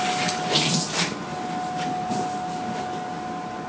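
A wet string mop is lifted out of a bucket of water and set down on a wooden floor, with water splashing and dripping in a few short bursts over the first second or so before it goes quieter. A faint steady hum runs underneath.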